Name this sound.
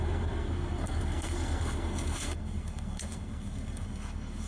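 telehandler engine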